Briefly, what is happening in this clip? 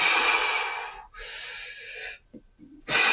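A man breathing hard from exertion while swinging a clubbell.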